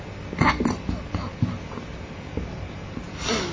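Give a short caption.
Pair of African grey parrots making soft vocal noises while preening each other.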